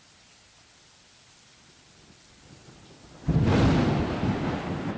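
Steady rain, then a sudden loud thunderclap about three seconds in that rumbles and slowly fades.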